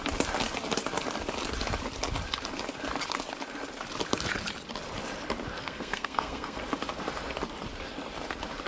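Mountain bike being ridden on a dirt trail: steady tyre noise with frequent small clicks and rattles from the bike, over a fluctuating low rumble of wind on the microphone.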